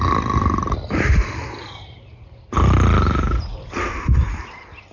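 Loud snoring, two breaths with a pause between them, each in two parts.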